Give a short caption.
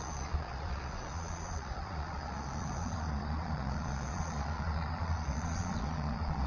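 An insect chirping.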